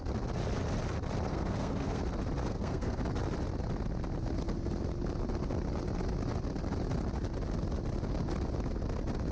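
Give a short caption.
Heavy wind buffeting on the microphone of an open-cockpit Locost 7 at speed, with the car's engine note underneath, rising in pitch as the car accelerates.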